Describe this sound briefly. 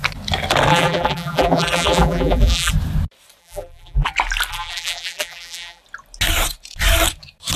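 Kitchen handling sounds of food preparation.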